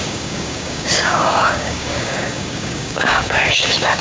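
A person whispering quietly, in two short bursts: one about a second in and a louder one near the end.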